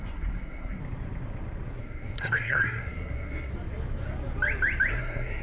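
Steady low rumble of street traffic, broken by short high chirps: two sweeping chirps about two and a half seconds in, then three quick rising chirps near the end.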